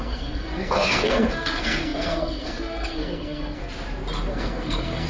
Bangalore, Sidda Ln, Chai
India, Karnataka, Bangalore, Snack, Chai, bouiboui